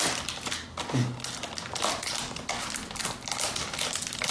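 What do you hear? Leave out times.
Foil pouch of a Polaroid i-Type film pack being torn open and crinkled by hand.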